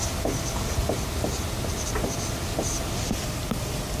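Handwriting: a writing implement scratching out short strokes, with two sharp taps near the end.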